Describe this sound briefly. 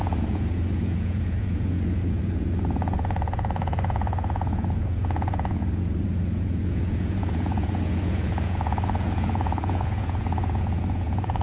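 Robinson R22 helicopter in steady cruise flight, heard from inside the cabin: a loud, even low drone of engine and rotor.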